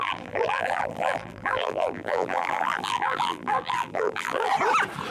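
Several dogs barking and yipping at once in a rapid, overlapping chorus, with no let-up.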